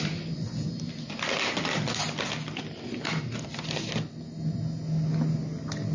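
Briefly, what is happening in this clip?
Irregular short clicks and rustles, like things being handled, over a steady low hum.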